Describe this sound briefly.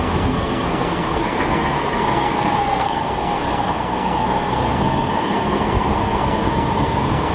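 Go-kart running flat out on an indoor track, heard from on board: a steady motor drone with a high whine that rises and falls in pitch as the kart speeds up and slows for the corners.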